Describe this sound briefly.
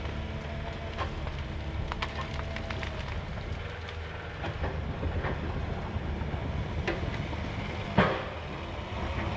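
Diesel engine of a crawler dozer running steadily as it pushes brush, with scattered cracks and snaps of breaking wood.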